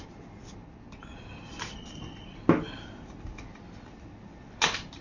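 A small cardboard earbud retail box being handled and opened, its seal worked at with a knife: a short scrape, a knock a little before halfway, and two sharp clicks near the end.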